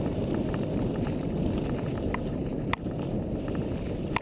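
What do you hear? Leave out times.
ATV engine running and the machine driving through deep snow, a steady low rumble picked up by a camera mounted on the vehicle, with a few sharp knocks as it jolts.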